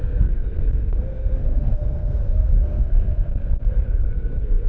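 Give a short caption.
Cessna Citation 501's twin Pratt & Whitney JT15D turbofan engines whining steadily.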